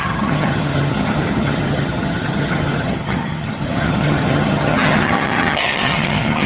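Servo-driven roller pipe bending machine running as it draws a steel pipe through its rollers and curves it into a hoop: a steady mechanical noise with a thin high whine. A few sharp knocks come about four and a half and five and a half seconds in.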